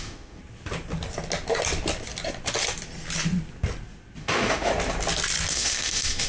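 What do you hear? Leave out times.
Foil trading-card pack being torn open and its wrapper crumpled in the hands, in two spells of crinkling and tearing.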